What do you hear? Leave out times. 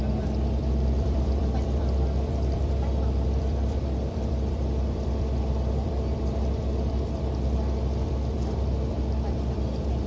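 City transit bus running, heard from inside the passenger cabin.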